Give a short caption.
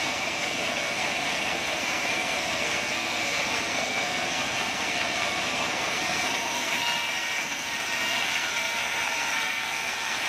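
Sawmill band saw running steadily, its blade sawing through an acacia log with a continuous mechanical drone and hiss.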